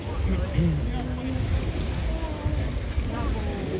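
Wind buffeting the microphone with a steady low rumble, under scattered faint chatter from a crowd.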